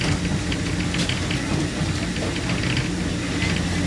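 Passenger train in motion, heard from inside the carriage: a steady low hum with light, irregular rattles.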